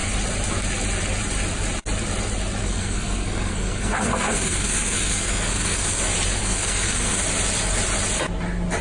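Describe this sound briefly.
Anglerfish and vegetables sizzling in a frying pan, with occasional clinks of a spoon against the pan and serving bowls, over a steady low hum.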